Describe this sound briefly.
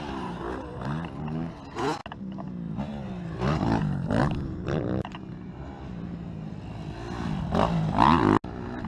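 Motocross dirt bikes riding past one after another, their engines revving up and down through the gears.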